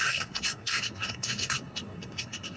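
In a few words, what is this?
hand rubbing paper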